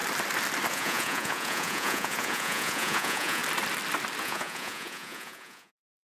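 Dense, steady patter of many small impacts, like heavy hail or clapping, that fades away near the end and then stops into silence.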